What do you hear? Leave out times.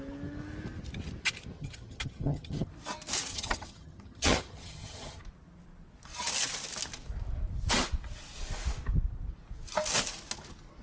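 Shovel scooping gravel and tipping it into a metal wheelbarrow tub.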